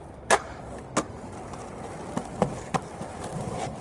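Skateboard rolling on rough concrete, its wheels giving a steady rumble that grows as it comes closer, with several sharp clacks from the board and the rider's feet.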